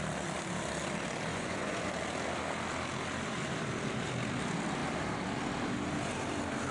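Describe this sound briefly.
A pack of quarter midget race cars with single-cylinder Briggs & Stratton Animal four-stroke engines racing around a small oval, a steady loud buzz of many engines.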